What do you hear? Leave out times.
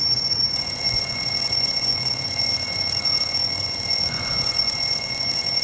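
Alarm clock ringing continuously with a steady, shrill high tone.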